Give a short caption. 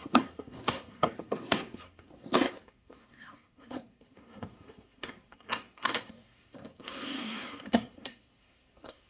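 Steel can of an ACDelco PF63 oil filter being cut open in a hand-operated oil filter cutter: the filter is turned by hand against the cutter, giving irregular metallic clicks, scraping and rubbing.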